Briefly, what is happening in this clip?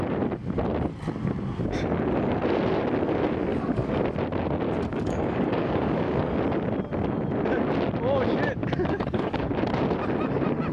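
Wind buffeting the microphone over the engines of a small Ford Festiva and a stuck SUV running and revving as the car strains on a tow strap to pull the SUV out of deep snow.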